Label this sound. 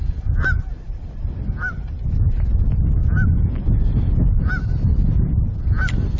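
goose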